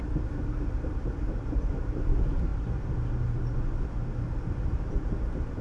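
Amtrak passenger train rolling along at speed, a steady low rumble of wheels on rail, heard from inside the car.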